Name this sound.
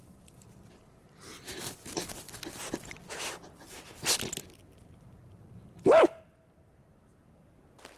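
dog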